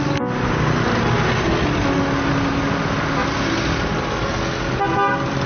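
Road traffic passing, with a car horn giving two short toots about five seconds in.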